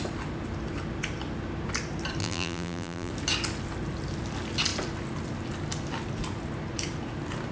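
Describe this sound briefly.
Close-up eating of black bean noodles: wet chewing and slurping, with scattered short clicks of metal chopsticks against the bowl, over a steady low hum.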